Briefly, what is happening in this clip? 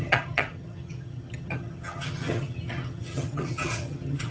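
Cutlery clinking against dishes on a table.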